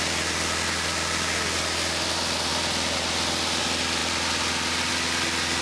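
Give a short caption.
Van's RV light aircraft's piston engine and propeller droning steadily in flight, heard inside the closed cockpit.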